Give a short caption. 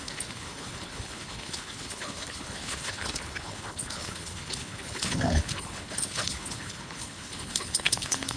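A pack of dogs moving on a wet paved road, with faint scattered clicks and patters from their paws.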